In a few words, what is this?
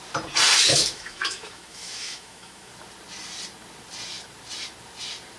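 razor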